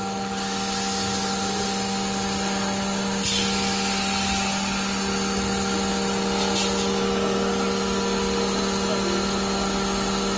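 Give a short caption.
Rotary-table high-frequency plastic welding machine running with a steady electrical hum.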